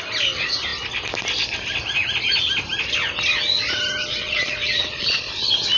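Dusk chorus of many birds chirping and twittering at once, a dense tangle of overlapping high notes, with one sharp click about a second in.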